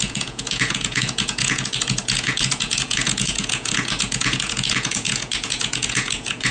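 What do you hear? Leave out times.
Fast, continuous typing on a Rama M65-A aluminium-cased mechanical keyboard with 62 g vintage Cherry MX Black linear switches and doubleshot ABS keycaps: a dense, irregular run of keystrokes.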